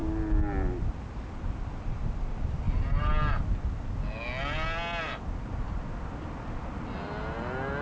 Olancha, CA, USA - Cows Mooing and Ambient Traffic
Metabolic Studio Sonic Division Archives:
Herd of cattle grazing and mooing alongside highway, along with ambient sounds of cars and airplanes. Recorded on Zoom H4N